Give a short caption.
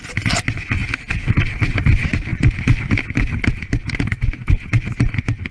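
A sled running over hard-packed snow: a steady scraping hiss from the runners with dense, irregular knocks and rumble as it bumps along.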